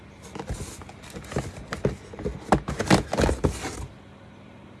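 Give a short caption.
Clear plastic adapter cases clacking and knocking against each other and the cardboard box as a hand shifts and pulls them out. The knocks come in irregular clusters with short pauses between.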